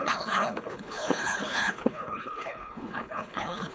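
A group of pigs grunting and squealing as they eat from a feeding trough, in short repeated calls, with a louder, higher squeal about a second in.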